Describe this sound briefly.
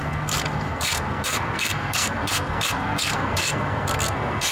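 Socket ratchet wrench clicking as it backs out the bolts on the factory boost control solenoid bracket.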